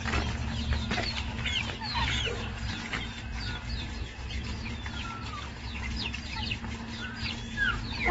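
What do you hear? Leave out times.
A flock of young chickens peeping and clucking, many short high chirps overlapping throughout, over a low steady rumble.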